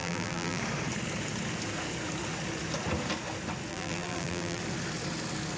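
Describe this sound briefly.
A JCB backhoe loader's diesel engine runs steadily while the backhoe digs a drain.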